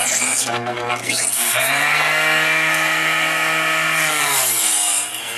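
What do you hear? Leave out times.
Harbor Freight 2-inch mini top cut-off saw running and cutting through a thick 3D-printed plastic part. The motor's whine drops in pitch each time the blade bites and climbs back as the cut eases, several times over, because the piece is a little too thick for this saw.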